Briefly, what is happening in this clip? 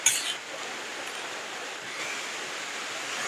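A cat meowing.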